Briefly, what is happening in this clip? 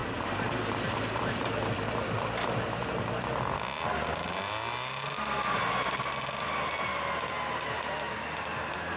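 Small homemade tractor's engine running as it drives through deep mud.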